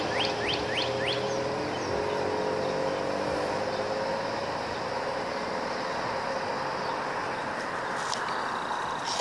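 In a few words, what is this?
bird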